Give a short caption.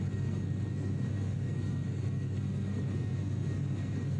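ATR 42-600 turboprop heard from the cabin at climb power: a steady, even drone from the engine and propeller, with a thin high whine above it.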